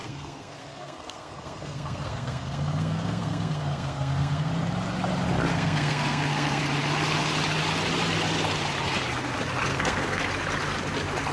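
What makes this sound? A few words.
car engine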